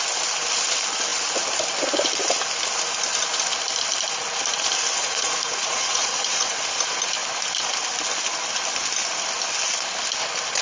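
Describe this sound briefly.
Pieces of trout frying in oil in a skillet: a steady sizzle, with a few sharp light clicks as a wooden spatula turns the pieces and lifts them out of the pan.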